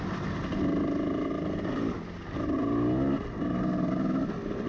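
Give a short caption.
Kawasaki KX250 two-stroke dirt bike engine ridden on a trail, its pitch rising and falling as the throttle is opened and closed.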